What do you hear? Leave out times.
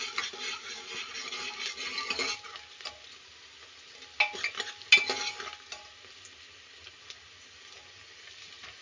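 A steel ladle stirs and scrapes onions frying in oil in a pressure cooker, with clinks against the pot.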